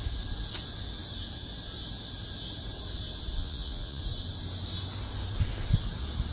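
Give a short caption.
Steady high-pitched chorus of insects.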